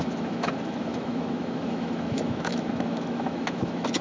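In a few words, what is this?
impact driver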